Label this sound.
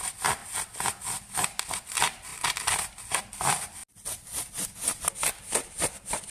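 hand saw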